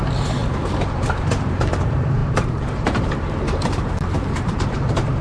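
Boat engine running steadily with a constant low hum, with scattered short clicks and knocks over it.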